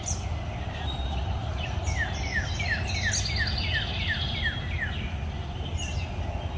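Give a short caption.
Songbirds singing.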